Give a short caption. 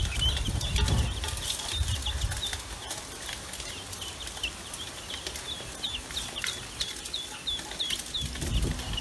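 Baby chicks and ducklings peeping, many short high cheeps in quick succession throughout.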